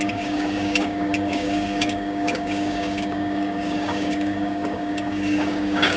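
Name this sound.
appliance hum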